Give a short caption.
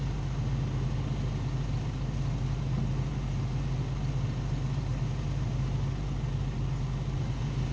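SANY SY200C crawler excavator's diesel engine running at a steady speed, a constant low drone.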